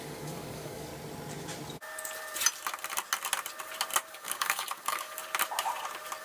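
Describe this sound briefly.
Kitchen clatter of a metal saucepan and utensils: knocks, clinks and scraping in several short takes over a steady background hum.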